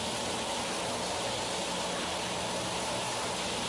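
A spindle veneer peeling lathe running steadily while it peels a log into a continuous sheet of veneer. The noise is loud and even, a constant rushing over a low mechanical hum.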